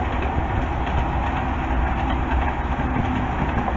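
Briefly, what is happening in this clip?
HO scale model train running on the layout's track: a steady whir of the locomotive motor with the rumble of small wheels on rail.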